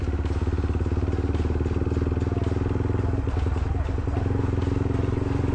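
Motorcycle engine running steadily at low speed, heard from on board while riding.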